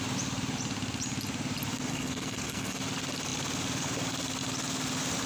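Steady drone of a boat engine running out on the sea, with one sharp click about one and a half seconds in.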